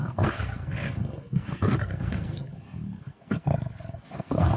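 Lions growling and snarling while squabbling over a kill, in a run of low, rough growls with the loudest snarls about four and a half seconds in.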